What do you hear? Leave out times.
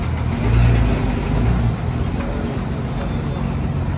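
A diesel bus engine running nearby.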